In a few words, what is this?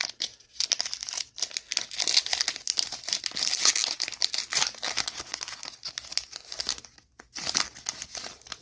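booster pack wrapper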